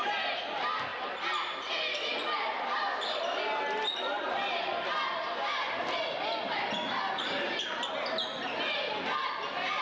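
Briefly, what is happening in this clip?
Basketball dribbling and bouncing on a gym's hardwood floor during a game, with continuous spectator chatter and shouts echoing through the hall.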